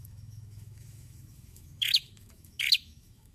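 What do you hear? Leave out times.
Female prenjak calling.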